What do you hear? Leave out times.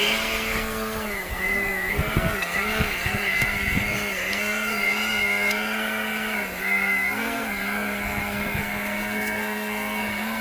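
Brushless electric motor and propeller of an RC glider running under power: a steady hum whose pitch wavers and dips slightly, with gusts of wind knocking on the microphone.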